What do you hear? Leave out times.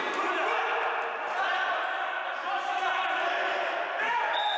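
Futsal players shouting calls to each other in an echoing sports hall, with ball kicks and thuds and short sneaker squeaks on the wooden floor.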